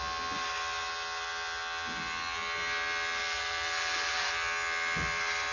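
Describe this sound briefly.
Electric hair clippers buzzing steadily as they trim a beard and the hair at the side of the head, with a few faint clicks.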